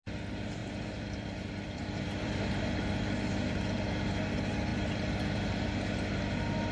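Steady mechanical hum from a small motor, with a rushing hiss over it; it grows a little louder about one and a half seconds in and cuts off abruptly at the end.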